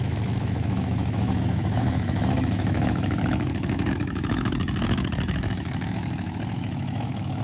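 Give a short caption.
Drag racing car engines at full loudness in several cuts.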